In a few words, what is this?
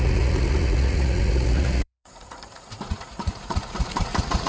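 engine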